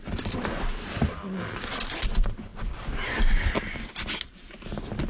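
Handling noise of a folding ruler and pencil on a fabric-covered armrest lid: irregular clicks, taps and short scrapes, with a louder knock and scrape about three and a half seconds in.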